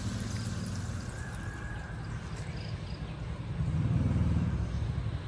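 Pumped water from a hose churning into a shallow pond, heard as a low steady rumble that swells about three and a half seconds in.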